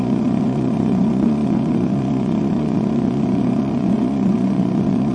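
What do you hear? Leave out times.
Small boat's outboard motor running steadily at constant speed, carrying the boat across the water.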